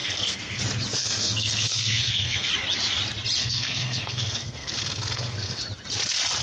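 Small birds chirping outdoors, with short bursts of rustling noise a few times and a faint low steady hum underneath.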